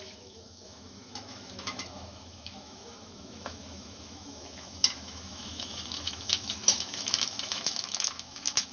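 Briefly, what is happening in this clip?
Puris for panipuri deep-frying in hot oil in a steel kadai.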